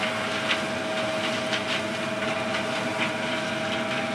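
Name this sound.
combine harvester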